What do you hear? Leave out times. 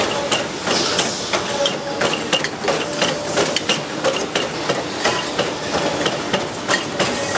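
Stainless steel tube-processing machinery running.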